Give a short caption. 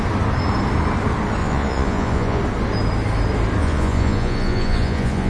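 Steady outdoor city ambience: a low, constant hum of road traffic and vehicle engines across an open square, with a few faint, brief high tones over it.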